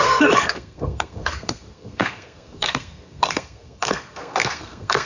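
A short loud burst just after the start, then a run of sharp claps, mostly in quick pairs about every half second.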